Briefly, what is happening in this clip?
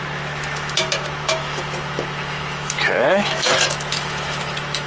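Metal coal tongs clinking against a steel charcoal chimney starter as lit briquettes are picked out one at a time: faint, scattered clinks and scrapes, a few with a short metallic ring.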